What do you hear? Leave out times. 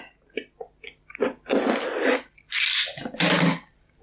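Cardboard model-kit box being handled and opened: a few knocks as it is tipped on the table, scraping of the cardboard end flap.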